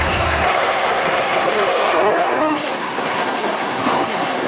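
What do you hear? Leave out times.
Passenger train passing at speed behind a GMD F59PH diesel locomotive: its multi-chime air horn blows, the chord dropping in pitch as it goes by, over the rumble and rattle of the train on the rails.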